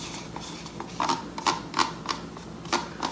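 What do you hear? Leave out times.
Soft, scattered clicks and scrapes of thin plastic cups being handled while the last orange acrylic paint is poured and scraped from one cup into another.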